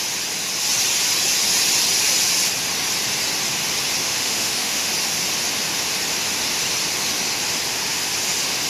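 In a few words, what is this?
river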